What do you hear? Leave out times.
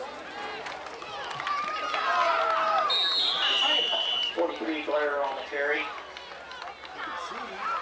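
Spectators in the stands talking over one another in loose, indistinct chatter.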